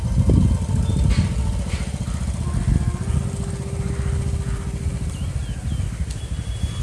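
A motor vehicle engine running with a low rumble, loudest about half a second in, amid outdoor traffic noise.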